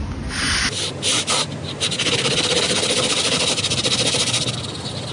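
Water-soluble coloured pencil scribbling quickly back and forth on paper, filling in a colour swatch: faint, rapid, rhythmic scratching strokes from about one and a half seconds in until near the end.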